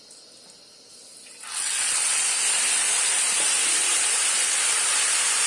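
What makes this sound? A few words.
frying rice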